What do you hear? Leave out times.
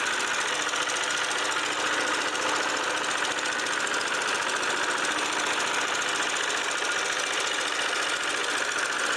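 Kubota ER75 single-cylinder diesel engine running steadily under a light load, turning a concrete mixer through a belt and pulley. It is being run up to warm after standing unused.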